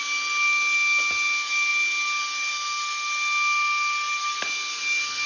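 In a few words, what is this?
vacuum cleaner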